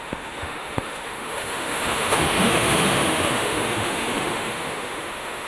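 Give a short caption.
Sea waves surging and washing over shoreline rocks.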